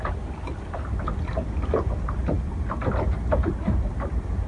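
High wind and waves rocking a boat: a steady low rumble of wind, with frequent small irregular knocks, creaks and water sloshing as the hull is pushed back and forth.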